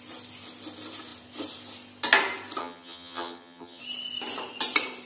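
Steel spoon scraping and clinking against a stainless steel kadai while vermicelli is stirred and roasted in ghee, with a sharp clank about two seconds in and another near the end.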